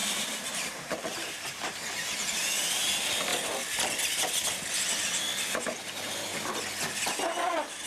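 Radio-controlled monster trucks racing on asphalt: motor whine that rises and falls with the throttle over the hiss of the tyres, with a few short knocks.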